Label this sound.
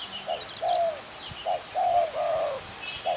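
dove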